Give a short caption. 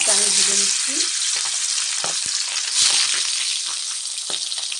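Turmeric-coated fish pieces frying in hot oil in an aluminium kadai.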